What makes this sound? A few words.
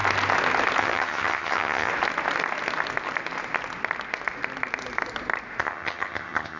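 applause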